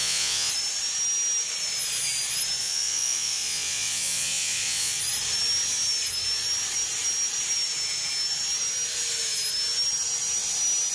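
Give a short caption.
Small handheld angle grinder starting up abruptly and running at full speed with a loud, high, steady whine. Its pitch dips and recovers several times as the disc is pressed against the edges of the concrete-filled mold.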